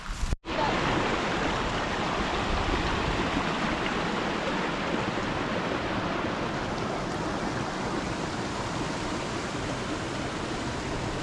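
Freshwater stream flowing, a steady even wash of running water that cuts in sharply just under half a second in and cuts off near the end.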